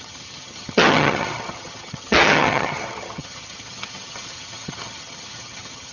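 Two gunshots about a second and a half apart, each with a long echoing tail, fired as a signal to call in the rest of the search party.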